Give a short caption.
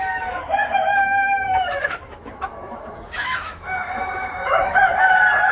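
Red Shouldered Yokohama roosters crowing in a flock.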